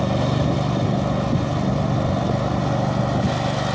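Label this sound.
lawn mower engine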